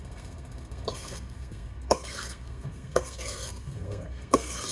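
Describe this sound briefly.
Spice-coated raw chicken pieces being mixed by hand in a stainless steel bowl: wet squishing and slapping of the meat, with irregular sharp clanks and knocks from the metal bowl.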